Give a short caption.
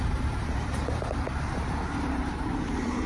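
A vehicle engine running nearby at a steady, low idle.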